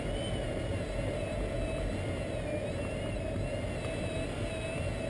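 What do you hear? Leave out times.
Steady rush of airflow in the cockpit of an SZD-51-1 Junior glider in flight, with a thin high tone wavering up and down in pitch above it.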